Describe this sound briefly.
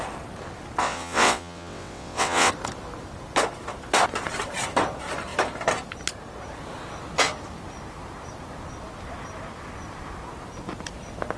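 Hands working at a small steel fire grill, crumbling a fire starter and setting split firewood on the metal: a light crackling rustle.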